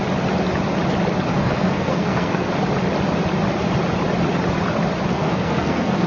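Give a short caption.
Steady, unchanging rushing noise like running water, with a faint steady hum underneath.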